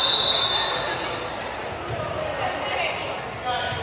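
Volleyball referee's whistle: one short, steady blast about a quarter of half a second in, signalling the serve, over voices echoing in the gym.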